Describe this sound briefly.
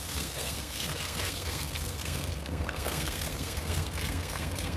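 Mountain bike riding on a wet forest trail: steady wind noise on the handlebar-mounted camera over the rolling of the tyres.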